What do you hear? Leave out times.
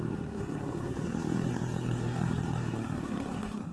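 Honda Recon ATV engine running.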